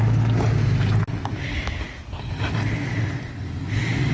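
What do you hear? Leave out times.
A 2021 Toyota Tacoma TRD Off-Road's V6 engine running at a low crawl close by, with tyres crunching over loose rock.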